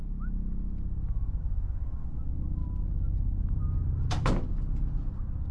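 A loud, deep rumble with a fine, even pulsing starts suddenly and holds steady. About four seconds in comes one sharp metallic rattle as the door handle is grabbed.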